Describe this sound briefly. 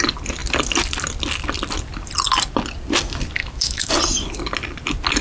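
Close-miked ASMR eating sounds.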